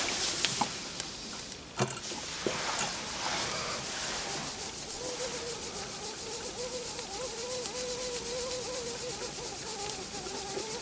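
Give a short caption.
Steam hissing from the jets of a small homemade brass Heron's aeolipile (steam ball).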